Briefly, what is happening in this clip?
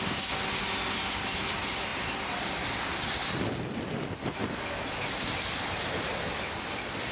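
Freight train rolling past close by on a downgrade: steady noise of steel wheels on the rails as the cars go by.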